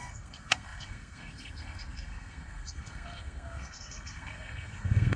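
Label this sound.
fishing reel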